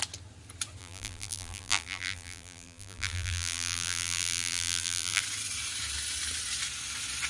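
Small plastic clicks and taps from handling a toy RC car's remote control and its batteries, over a low rumble of wind on the microphone with one heavier buffet about three seconds in. A steady hiss comes in at about the same point and holds.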